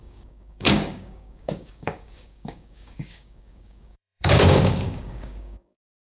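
A wooden interior door being opened, with a series of clicks and knocks from the handle and door. About four and a half seconds in comes a loud door slam that rings out briefly and then cuts off suddenly.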